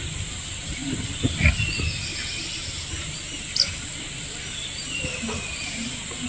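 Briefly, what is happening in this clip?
Lioness feeding on an antelope carcass.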